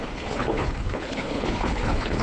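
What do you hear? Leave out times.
Mountain bike riding a dirt trail, heard from the bike: tyres rolling over dirt and dry leaves, the bike rattling and knocking over bumps, with a steady wind rumble on the microphone.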